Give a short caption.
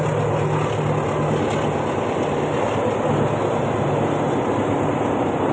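Diesel locomotive hauling a passenger train.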